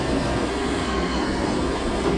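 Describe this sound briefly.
Electric hair clippers buzzing steadily as they shave the side of a head down to the scalp.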